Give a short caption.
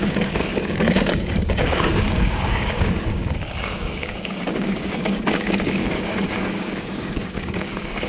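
Mountain bike (2014 Giant Trance 3) riding a dirt trail: steady tyre rumble and rattling, with scattered clicks and knocks, and wind buffeting the GoPro's microphone.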